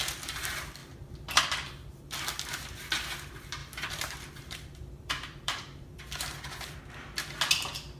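A sheet of paper rustling and crinkling as small frozen yogurt bites are picked off it by hand and gathered into a bowl: a run of irregular, light crackles and clicks.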